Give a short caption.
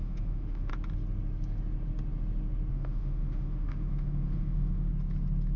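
Ram ProMaster van's engine idling, a steady low hum heard inside the van, with a few faint small clicks over it.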